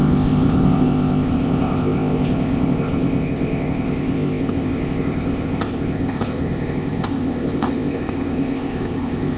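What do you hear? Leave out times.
Diesel locomotive engine working hard as it hauls a train up a steep 1-in-36 gradient and passes close by.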